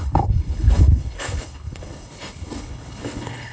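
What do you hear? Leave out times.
Irregular clatters and knocks of tools and hardware being handled and moved about on a garage workbench.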